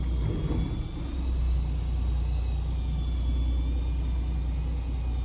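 Fishing boat's engine running with a steady low drone, with a faint thin whine above it.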